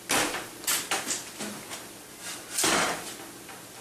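A cardboard graphics-card retail box being handled, giving several sharp knocks and scrapes, the loudest near the end.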